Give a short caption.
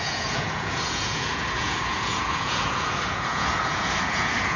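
Union Pacific freight train of flatcars rolling past, a steady rumble of steel wheels on rail with a few sharp clicks.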